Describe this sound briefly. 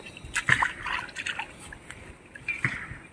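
Muddy pond water sloshing and dripping in irregular small splashes.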